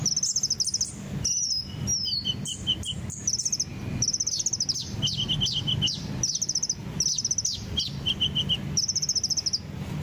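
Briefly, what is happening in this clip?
Sunbirds (Indonesian 'kolibri') calling.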